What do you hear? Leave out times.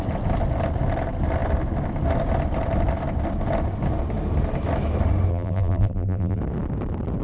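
Cab noise of a MAN 4x4 diesel camper truck driving on a rough gravel road: a steady low engine rumble with road noise.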